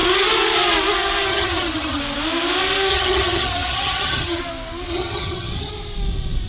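Eight-motor X8 FPV cinelifter drone's brushless motors and propellers whining as it takes off and flies carrying a heavy gimbal and camera, the pitch wavering with the throttle. About four and a half seconds in the sound grows fainter and duller, over a low wind rumble.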